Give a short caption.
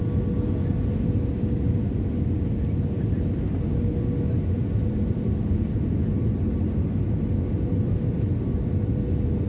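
Steady cabin noise inside an Airbus A320 on its approach: a deep, even rumble of the engines and rushing air.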